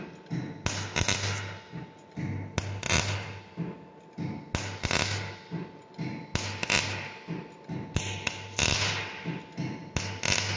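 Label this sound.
MIG welder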